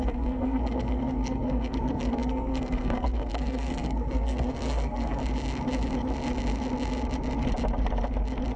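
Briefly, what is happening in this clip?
Steady droning hum of a vehicle travelling along a wet road, with heavy wind rumble on the microphone.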